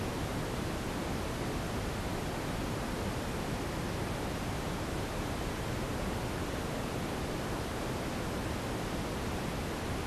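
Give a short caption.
Steady, unchanging rushing noise, deepest and strongest in the low range, with no engine note, voices or separate events.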